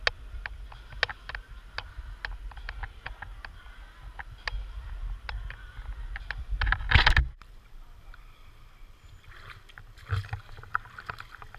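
Scuba diver in full gear slipping from the pool edge into the water: scattered clicks, knocks and water sloshing over a low rumble, then a loud splash about seven seconds in that cuts off abruptly, after which the sound turns duller with only occasional splashes.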